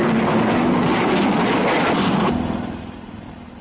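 Car and road traffic noise, loud for about two and a half seconds, then fading down.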